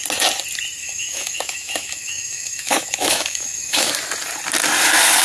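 A few faint clicks of handling. Then, about four seconds in, a rustling noise starts and grows louder as fertilizer is shaken out of a plastic bag into a bucket of water.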